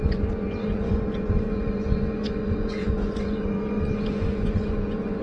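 Eating sounds: chewing and smacking with many short clicks, over a steady mechanical hum.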